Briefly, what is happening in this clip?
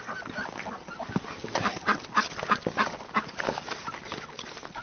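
Kunekune pigs eating feed, a rapid irregular run of wet smacking and crunching chews.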